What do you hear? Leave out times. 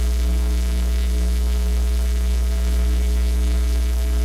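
Steady electrical mains hum.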